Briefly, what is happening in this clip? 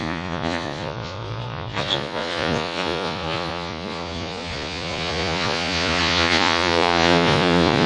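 E-bike rolling along a gravel track.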